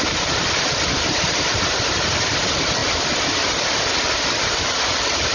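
Steady, even rushing noise with no tone or rhythm, which cuts off abruptly at the end.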